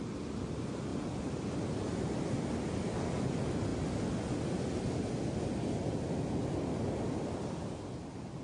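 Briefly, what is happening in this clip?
Small Indian Ocean waves breaking and washing up a sandy beach.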